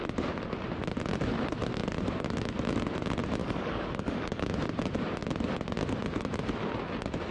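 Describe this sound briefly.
Aerial fireworks display.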